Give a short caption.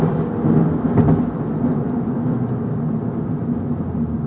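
Audi S1's turbocharged 2.0-litre four-cylinder engine heard from inside the cabin while driving.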